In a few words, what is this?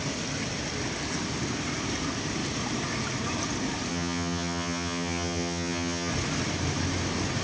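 fountain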